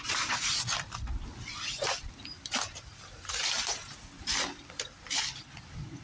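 Footsteps crunching and rustling through dry dead vegetation, brambles and leaf litter, in irregular short crackles.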